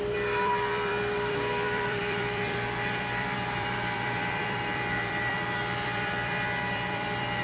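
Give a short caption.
Thickness planer running.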